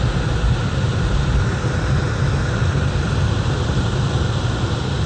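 Blower motor in a gas HVAC unit spinning a newly installed blower wheel: a steady low hum with a rush of moving air, meaning the fan is running and pulling air again.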